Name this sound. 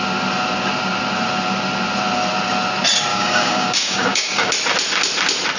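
power hammer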